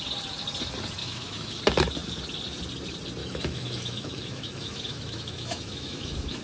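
Steady, high-pitched insect chirring over a low hiss, with one sharp knock about one and a half seconds in.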